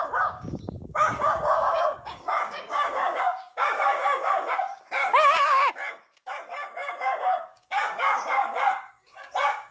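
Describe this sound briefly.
A dog barking over and over in short barks.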